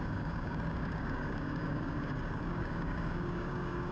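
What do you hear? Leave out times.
A vehicle engine drones steadily under a constant haze of road and wind noise, its pitch wavering only slightly and never revving up or dying away.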